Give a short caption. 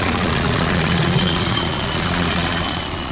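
Class 37 diesel locomotive's English Electric V12 engine pulling away under power, with a rising turbocharger whistle that holds high as the locomotive passes close by.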